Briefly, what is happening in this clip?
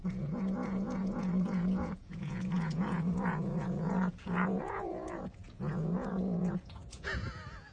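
Cat growling over raw fish while eating it.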